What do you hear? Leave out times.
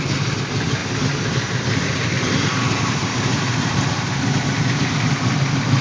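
Chevrolet V8 with tube headers in a 1982 Oldsmobile Cutlass Supreme, idling steadily.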